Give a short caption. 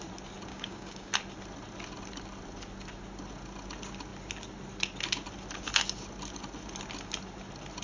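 Plastic Pyraminx pyramid puzzle being twisted by hand. Its tips and layers turn with irregular clicks and clacks, some single and some in quick clusters of a few.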